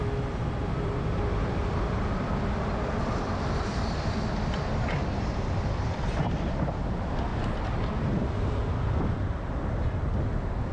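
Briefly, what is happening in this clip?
Steady rumble of vehicle noise.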